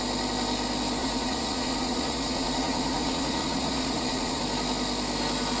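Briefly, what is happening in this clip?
Bench grinder running, with a steel twist drill bit held against its white grinding wheel. A steady motor hum sits under a continuous rasping grind of the bit's tip being sharpened.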